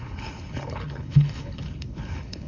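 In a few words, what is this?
cooking utensils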